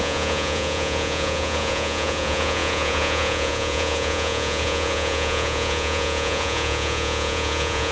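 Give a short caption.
Avid kit-built light aircraft's engine and propeller idling steadily with the plane standing still.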